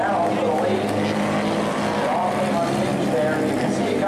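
Steady low engine hum of vehicles idling, with a distant, unintelligible voice over the track's public-address loudspeakers.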